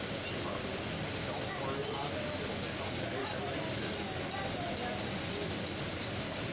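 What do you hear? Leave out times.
Food sizzling on a hot teppanyaki griddle, a steady hiss as steam rises off the plate.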